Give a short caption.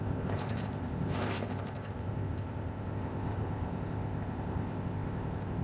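Old International semi truck's diesel engine and road noise droning steadily, heard from inside the cab while driving.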